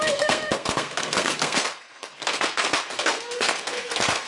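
Ground fountain firework spraying sparks with dense, rapid crackling pops, dropping off briefly about two seconds in and then crackling again.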